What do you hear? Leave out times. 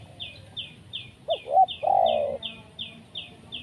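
Spotted doves cooing: two short coo phrases in the first part.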